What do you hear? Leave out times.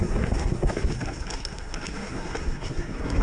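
Oggi Cattura Pro mountain bike ridden fast down a bumpy dirt single track: wind buffeting the microphone, with tyres rolling over dirt and the bike's parts rattling in many short clicks and knocks.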